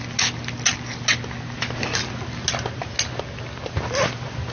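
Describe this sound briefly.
Newborn standard poodle puppy squeaking.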